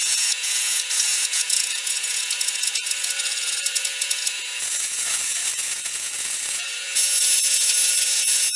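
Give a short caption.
An angle grinder with a sanding disc runs at speed.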